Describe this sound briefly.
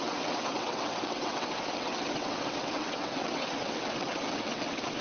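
Steady rushing of flowing water from a spring and its stream pouring over rocks.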